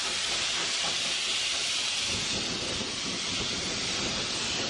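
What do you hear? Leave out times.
Steam hissing loudly and steadily from the small 0-4-0T tank engine Dorking Greystone Lime Co. No. 3 "Captain Baxter".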